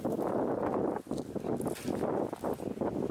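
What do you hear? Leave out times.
Footsteps and rustling through dry grass and leaf litter, a dense run of crunches and brushing sounds.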